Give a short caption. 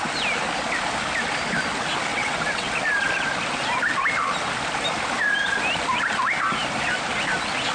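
Shallow stream running over rocks: a steady babbling rush of water, with short chirps over it that grow louder a few times.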